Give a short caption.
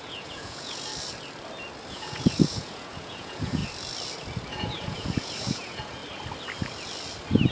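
Insect chorus.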